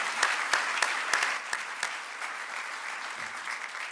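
Audience applauding, the clapping gradually thinning and dying down toward the end.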